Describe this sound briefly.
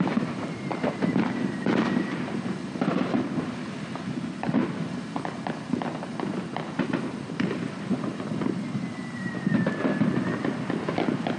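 Many fireworks going off.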